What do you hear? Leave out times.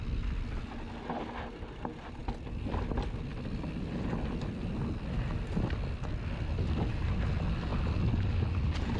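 Wind buffeting an action camera's microphone as a Canyon Strive full-suspension mountain bike descends a dry dirt trail, with tyre noise and a constant clatter of short knocks and rattles from the bike over the bumps.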